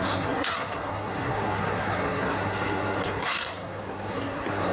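Metal spatula stirring and scraping through chicken in thick sauce in a large steel wok, with two sharp clanks against the wok, about half a second in and about three and a half seconds in, over a steady kitchen hum.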